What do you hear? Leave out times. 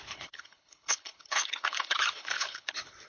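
Hand work inside a steel desktop computer case.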